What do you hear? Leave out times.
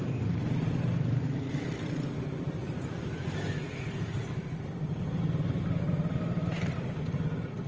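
Road traffic in a busy town street: cars and motorcycles running past, over a steady low engine drone.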